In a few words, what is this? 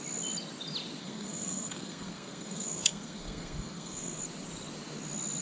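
outdoor ambience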